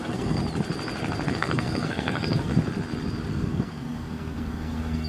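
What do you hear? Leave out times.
Bell 206 JetRanger helicopter, with its two-bladed rotor and single turbine engine, flying low past: the rotor and turbine noise is loudest as it passes close by.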